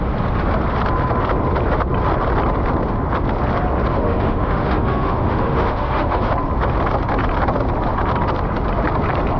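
Loud, steady wind buffeting the microphone over the rush of water along the hulls of a Nacra 15 sailing catamaran under way. A faint thin whistle comes and goes.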